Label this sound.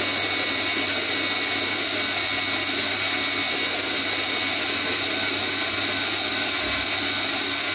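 toy motor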